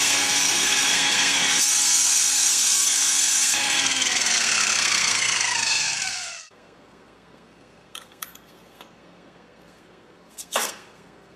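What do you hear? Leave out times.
A few clicks as steel pipe is set in place.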